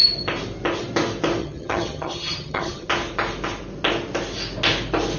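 Chalk writing on a chalkboard: a quick, irregular run of taps and short scrapes as the strokes of a chemical structure are drawn, with a brief high squeak of the chalk near the start.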